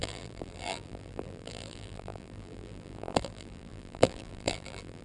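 Footsteps on packed snow, with a handful of sharp clicks in the second half.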